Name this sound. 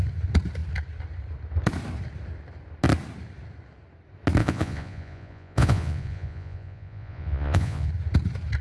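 fireworks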